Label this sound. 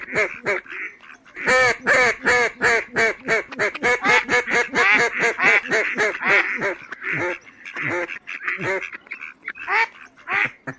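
duck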